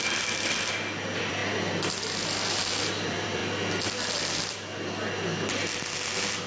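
Robotic MIG welding on sheet steel: the welding arc crackles and hisses in four bursts of about a second each, with short pauses between them as the torch lays one short weld after another. A steady low hum runs underneath.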